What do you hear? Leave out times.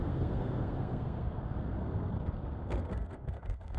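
Onboard sound of a 1250 mm RC Hawker Tempest model plane in flight: wind rushing over the microphone with the drone of its electric motor and propeller, the pitch shifting with throttle.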